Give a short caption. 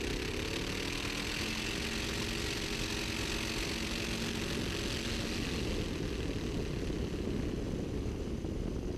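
Small propeller airplane's engine and propeller running with heavy wind rumble on the microphone.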